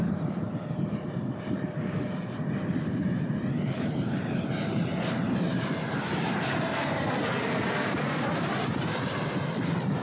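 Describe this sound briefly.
Electric ducted-fan jet model, a 90 mm WeMoTec Midi Evo fan driven by a HET 700-68 motor, running at high power with a steady high-pitched whine over a rushing air noise.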